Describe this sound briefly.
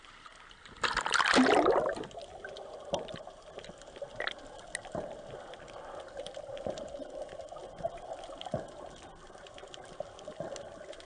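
Seawater sloshing and gurgling around a camera held at and just under the water surface by a swimmer.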